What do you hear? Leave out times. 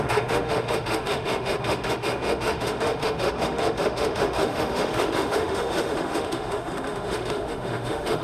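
Benchtop drill press running, drilling a hole through a metal hinge into a wooden rudder pedal: a steady motor hum with a fast, even ticking from the machine.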